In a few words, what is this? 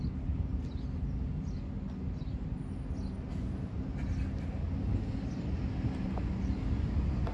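bus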